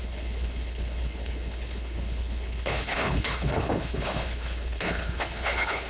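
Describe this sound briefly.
Onion burger patties frying on a cast iron skillet, a steady sizzle, with a metal spatula scraping across the iron in three spells as the patties and caramelized onions are worked loose and lifted off.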